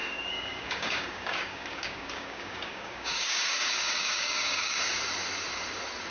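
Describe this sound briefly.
Electric commuter train's sliding doors shutting with a short series of clicks and knocks.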